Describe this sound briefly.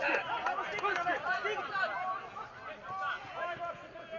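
Footballers and spectators shouting and calling out during play, several voices overlapping and coming and going throughout.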